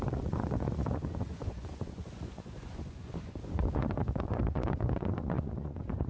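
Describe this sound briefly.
Water rushing and splashing past the hull of a sailing yacht under way, with wind.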